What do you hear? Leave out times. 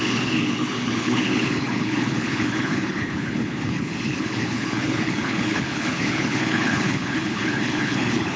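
Caterpillar motor grader's diesel engine running under load while it blades loose dirt, a steady low hum with a high whine that slowly rises and falls.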